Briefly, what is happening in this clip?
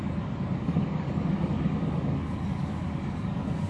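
Cummins ISL9 diesel engine of a 2011 NABI 40-SFW transit bus running, heard from on board: a steady low drone with a faint steady high whistle above it.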